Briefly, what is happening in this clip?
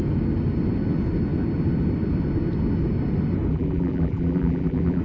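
Cabin noise of a Boeing 737 on the ground with its CFM56 jet engines running at idle.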